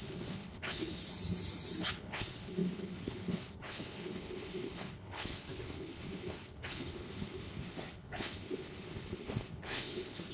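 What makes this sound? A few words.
spray gun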